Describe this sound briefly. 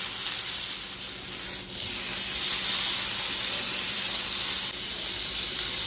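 Chunk of beef shoulder sizzling steadily in hot oil in a frying pan as its sides are seared.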